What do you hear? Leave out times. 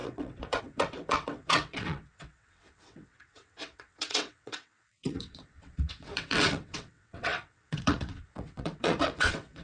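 3D-printed plastic track tiles being handled on a tabletop: irregular clusters of clacks, knocks and scraping as the pieces are pulled apart, set down and fitted back together, with short pauses between.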